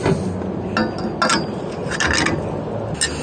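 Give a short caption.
Metal clinking and knocking: about ten separate clinks with a short ring, spaced unevenly, as gear is handled and the brass tiller is set up on a narrowboat's stern.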